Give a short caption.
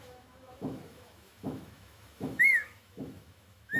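Alexandrine parakeets calling: a run of short, repeated begging calls from the chicks being hand-fed.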